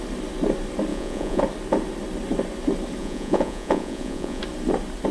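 Recorded heart sounds demonstrating a split first heart sound. The lub-dub beats come steadily at about one a second, and the first sound of each beat is split into two close components.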